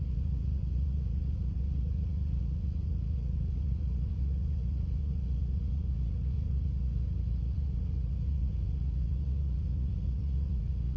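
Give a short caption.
A vehicle's engine running steadily.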